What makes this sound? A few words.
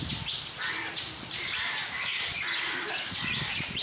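crow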